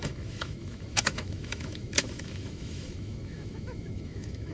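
Steady low hum of a jet airliner cabin in a film soundtrack, with a handful of light, sharp clicks in the first two seconds or so.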